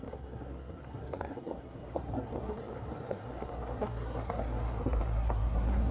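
Jeep Wrangler rolling slowly over a gravel dirt road: its tyres crackle and pop over loose stones while the engine's low hum grows steadily louder as it comes up, its pitch rising a little near the end as it passes close by.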